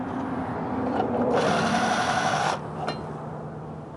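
Cordless drill spinning a socket to loosen the nuts on a car battery hold-down's J-bolts, running in spurts. The louder run lasts about a second in the middle, then the drill stops.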